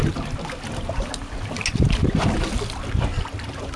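Wind buffeting the microphone on a boat at sea, in uneven low gusts that are loudest about two seconds in, with a few faint clicks.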